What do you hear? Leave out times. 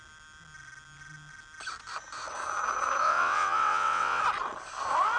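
The RC inspection rover's electric drive motor and gears whining, the pitch rising and falling as the throttle changes, with scraping from the knobbly tyres over gravel.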